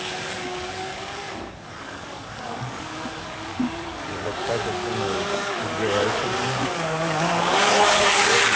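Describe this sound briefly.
RC speedboat's twin Racerstar 2205 brushless motors and cut-down propellers running at half throttle, a motor whine that rises and falls in pitch over a steady wash of prop and water noise.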